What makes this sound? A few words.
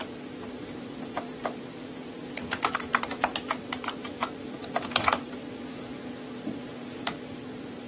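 computer keyboard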